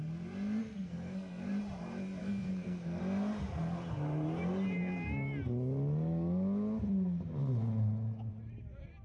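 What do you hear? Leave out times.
Rally car engine on a snowy stage, its pitch rising and falling over and over as the driver works the throttle, growing louder as the car approaches and passes.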